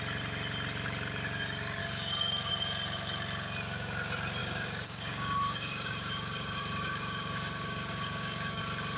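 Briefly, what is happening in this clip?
An engine running steadily at idle.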